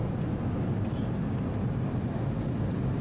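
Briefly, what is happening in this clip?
Steady engine and airflow noise of an Airbus A380 airliner heard from inside the passenger cabin, with a deep low rumble.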